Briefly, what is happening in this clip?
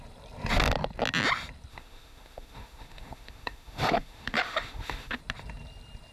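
River water gurgling past a log beside a plastic sit-on-top kayak.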